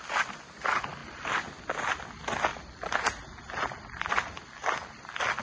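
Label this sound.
footsteps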